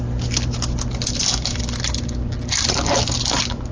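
Foil trading-card pack wrapper being crinkled and torn open, in short rustly bursts with the longest, loudest tearing rustle about two and a half seconds in.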